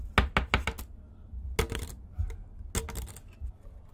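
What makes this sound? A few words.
tazos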